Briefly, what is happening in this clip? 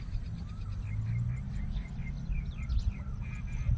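Open-field ambience: wind rumbling on the microphone, with many short bird chirps and trills scattered throughout and a steady high insect buzz behind them.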